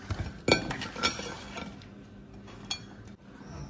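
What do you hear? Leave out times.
A serving utensil clinking against a plate as fries are served: a few light clinks scattered through.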